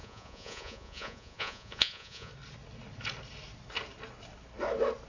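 Hand rummaging through items inside a handbag: scattered rustles and light clicks and knocks, with one sharper click about two seconds in.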